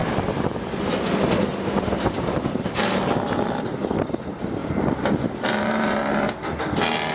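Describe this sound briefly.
Peterbilt 377 tractor-trailer's diesel engine running under load close alongside, heard from a moving car over wind buffeting and road noise.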